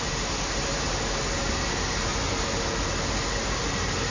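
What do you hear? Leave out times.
Grain dryer running: a steady, loud rushing of the fan, with a faint even hum under it.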